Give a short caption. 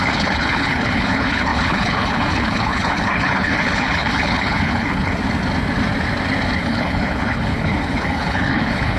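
Three Alco RS-11 diesel locomotives, their V12 251 engines running steadily as they shove a cut of empty hopper cars slowly along the track.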